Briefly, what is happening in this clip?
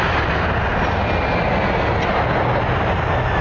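Aircraft engines in flight, a loud, steady rumble with a wide hiss over it.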